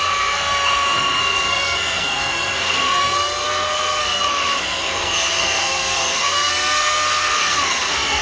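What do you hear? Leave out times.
Oregon CS1400 15-amp corded electric chainsaw running at full speed, a steady motor whine.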